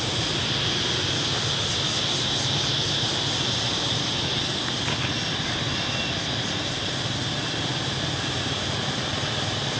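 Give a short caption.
Steady street traffic noise, an even, unbroken rushing din of passing motorbikes with no single vehicle standing out.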